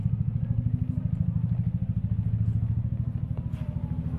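Low, fast, even throbbing of an engine or motor running steadily close by, slowly fading.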